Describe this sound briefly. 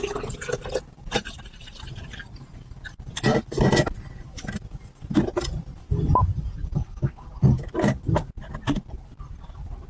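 Close-up handling sounds of small household items: a string of separate clicks, taps and knocks.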